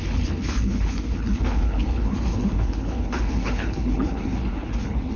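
Steady low rumble of a moving sleeper train heard from inside the carriage, with a few light clicks over it.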